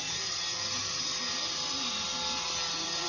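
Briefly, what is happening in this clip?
Steady insect chorus: a dense, high-pitched buzzing and whining that holds at one level throughout.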